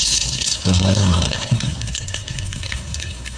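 Mustard seeds dropped into hot cooking oil in a pan, sizzling with many small crackling pops. The hiss is strongest at first and dies down after about a second, and scattered pops carry on.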